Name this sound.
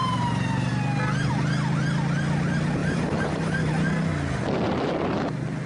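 motorcycle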